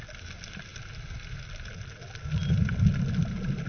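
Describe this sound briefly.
Scuba diver's exhaled breath bubbling out of the regulator underwater.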